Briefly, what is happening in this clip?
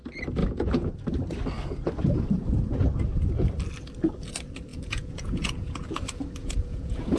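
Scattered knocks, clicks and thumps of fishing gear and fish being handled on a boat, over a low rumble.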